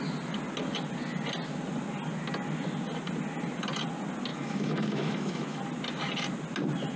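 Allen key and screw being worked into a chassis-brace mount by hand, with scattered small metallic clicks and ticks of tool and fittings. The sound breaks off suddenly near the end.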